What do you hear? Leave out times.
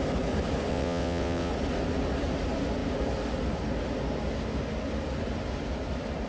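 NSW 42 class diesel-electric locomotive 42103 running light past at low speed, its EMD sixteen-cylinder two-stroke diesel engine loud and steady.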